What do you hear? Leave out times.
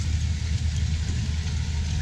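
John Deere 7830 tractor's six-cylinder diesel engine running steadily under load as it pulls a corn planter.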